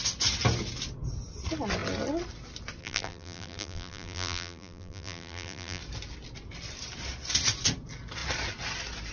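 A plastic bag crinkling and rustling as it is handled, with loud crackles right at the start and again about seven and a half seconds in. There is a short murmur of voice about one and a half seconds in.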